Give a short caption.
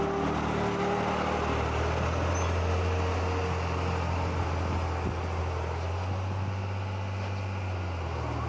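New Holland 3600-2 tractor's diesel engine running steadily as it pulls a disc harrow through tilled soil.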